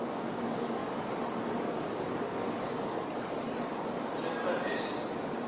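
Tokaido Shinkansen N700A train moving past along the station track: a steady rumble and hiss of the running train, with a thin high-pitched squeal setting in after about a second and a half and a brief gliding squeal about four and a half seconds in.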